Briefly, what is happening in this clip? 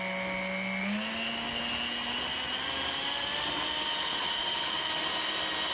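Electric mixer running at full power, its twin beaters working powdered sugar, shortening and melted butter into frosting.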